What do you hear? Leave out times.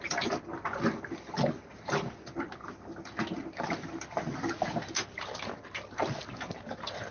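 Two cows slurping and lapping liquid feed from a metal bucket and a metal basin, with frequent irregular sharp knocks and splashes as they eat.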